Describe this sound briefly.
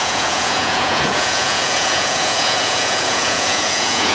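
A GM-EMD GT18L-2 diesel locomotive hauling a metre-gauge passenger train around a curve, running steadily and growing louder as it nears and passes.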